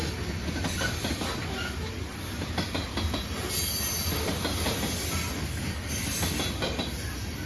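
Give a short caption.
Loaded covered hopper cars of a freight train rolling past, a steady loud rumble and clatter of steel wheels on the rails.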